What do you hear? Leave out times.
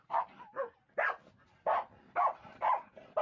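Dog barking repeatedly.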